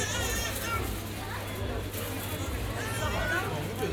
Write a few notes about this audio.
Walk on the Market next to Grande Notre Dame, first outdoor, than indoor, binaural recording.